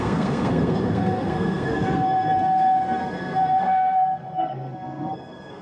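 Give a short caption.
Articulated low-floor tram passing close by on a curve: a rolling rumble.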